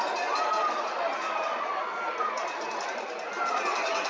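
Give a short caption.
Ballpark crowd chatter: many voices talking at once, at a steady level.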